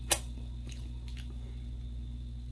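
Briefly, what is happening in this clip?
The tape mechanism of a 1984 JC Penney 5053 VHS VCR running in play with the cover off: a steady low hum from the motors and spinning head drum.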